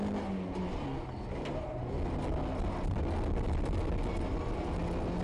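Rally car engine running hard at speed over a dense, steady rush of road noise. Its note drops away about half a second in and comes back near the end, with a few sharp clicks along the way.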